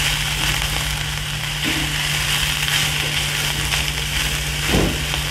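Shredded chicken and spice paste sizzling faintly in hot oil in a pan as it is stirred, with a few light clicks.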